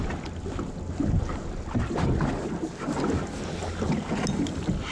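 Wind rumbling on the microphone aboard a small open fishing boat, with a few light knocks and handling sounds about a second and a half and one and a half seconds in.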